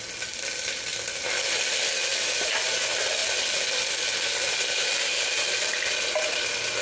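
Hot oil with whole spices and ginger-garlic paste sizzling in the base of a stainless-steel pressure cooker. The sizzle is a steady hiss that grows louder about a second in.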